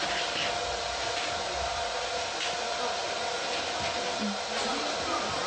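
Steady whooshing noise with a constant hum, with a few faint clicks.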